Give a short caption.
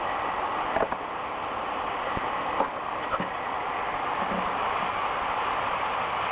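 O-gauge model train, an MTH Premier F59PHI locomotive with Amfleet cars, running on three-rail track with a steady running noise.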